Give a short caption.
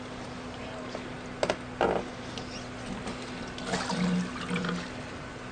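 Water from an aquarium sump drip tray washing across the perforated tray and falling through its holes onto the filter pad below, a steady splashing trickle.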